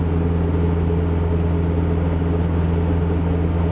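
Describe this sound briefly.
Steady, loud drone of a light aircraft's engine and propeller, heard inside the cabin in cruise: a deep, unchanging hum with a fainter higher tone over it.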